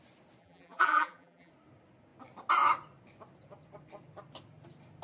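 Aseel hen giving two loud clucking calls, about a second and a half apart, with light clicks of pecking at grain in a metal feeder around them.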